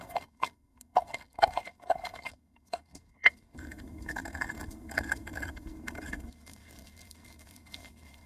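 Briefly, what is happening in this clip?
A gloved hand mixing rolled oats and flour into wet cookie dough in a ceramic bowl: a long, dense, crunchy squishing and crackling. It is preceded by a run of sharp taps and clinks, like a spoon against the bowl.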